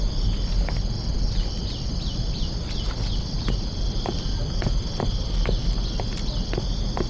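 Crickets chirping steadily in the background, with faint clicks scattered at uneven intervals.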